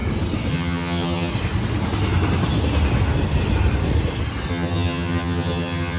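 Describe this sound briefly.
Intermodal freight cars, double-stack containers and trailers on flatcars, rolling past close by: a steady loud rumble of steel wheels on the rails.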